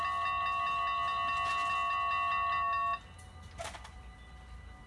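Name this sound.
crossing bell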